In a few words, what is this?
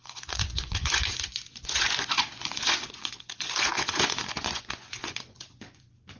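card pack wrapper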